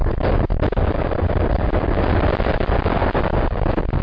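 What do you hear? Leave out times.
Steady rushing wind and road noise on the microphone of a camera carried on a moving bicycle.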